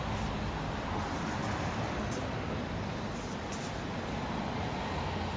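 Steady noise of road traffic, cars passing on the street.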